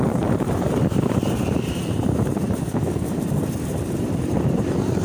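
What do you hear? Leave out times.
Small motorcycle's engine running steadily while riding along a street at low speed, with rumbling road and wind noise.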